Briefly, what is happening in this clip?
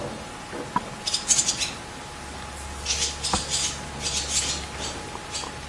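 Barn swallows giving short, high, scratchy chirps in quick clusters.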